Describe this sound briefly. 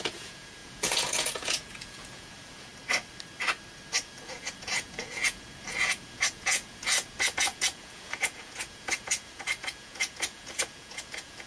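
A fine brush scratching across watercolour paper.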